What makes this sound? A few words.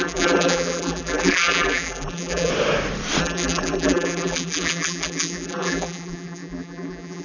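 footsteps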